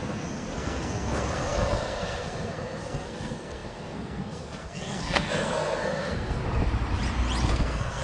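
SG1602 1/16-scale brushless RC car's 2435 3900 kV motor whining as the car speeds up and passes, its pitch rising and falling several times, with a low rumble in the second half.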